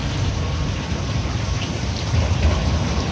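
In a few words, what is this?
wind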